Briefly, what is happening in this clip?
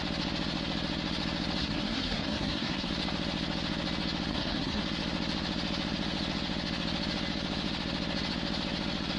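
Engine-driven circular saw bench running steadily, its large blade sawing coconut wood into rafter stock.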